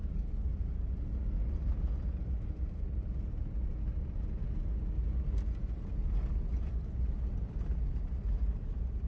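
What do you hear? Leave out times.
Off-road vehicle driving across soft desert sand, heard from inside the cabin: a steady, loud low rumble of engine and tyres, with a few knocks and rattles as it rides over bumps in the sand.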